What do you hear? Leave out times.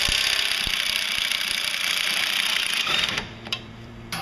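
Power ratchet spinning bolts out of a mower's cross brace.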